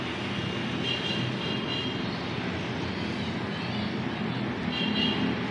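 Steady rushing background noise with a low hum underneath.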